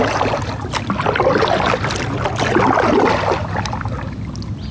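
Water splashing and dripping close by, irregular with small clicks, dying away about four seconds in.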